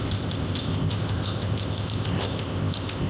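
Steady low room hum with irregular light clicks and ticks, about three or four a second.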